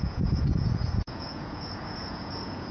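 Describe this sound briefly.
Crickets chirping in a steady, faintly pulsing high trill.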